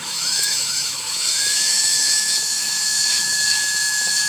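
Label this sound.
cotton candy machine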